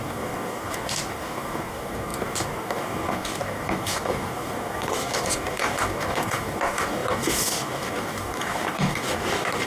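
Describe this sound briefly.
Fingers picking and prying at a thin cardboard retail box to open its flap: irregular small clicks, taps and scratches of paperboard.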